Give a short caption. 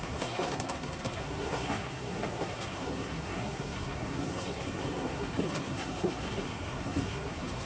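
Passenger train's own carriages running over the track, heard from an open carriage window on a curve: a steady rumble of wheels on rail, with the clickety-clack of the wheels crossing rail joints.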